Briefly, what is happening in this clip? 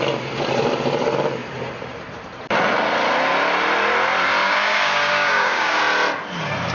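Box-body Chevrolet Caprice engines revving hard in short clips joined by abrupt cuts.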